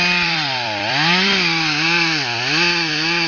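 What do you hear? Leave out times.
Two-stroke chainsaw cutting through a felled tree trunk at high revs. Its engine note dips and climbs back many times.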